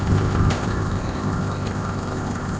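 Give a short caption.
Outdoor location sound.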